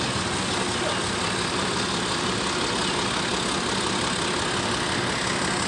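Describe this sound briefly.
Diesel engine idling steadily.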